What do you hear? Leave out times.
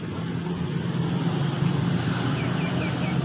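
Steady low hum of a running vehicle engine.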